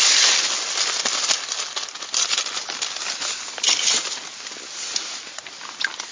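A plastic bag rustled by hand, loudest at the start, then fainter crinkling with a few sharp clicks.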